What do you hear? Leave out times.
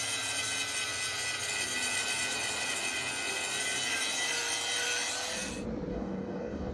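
Handheld electric angle grinder cutting and grinding a steel truck frame rail: a loud, steady motor whine over the hiss of the disc biting the metal.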